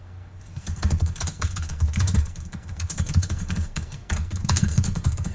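Typing on a computer keyboard: rapid, irregular key clicks that start about half a second in.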